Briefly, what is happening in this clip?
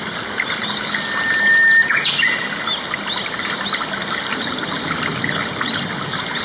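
Shallow stream trickling and babbling over stones and twigs, at a low level. A few bird calls sound over it.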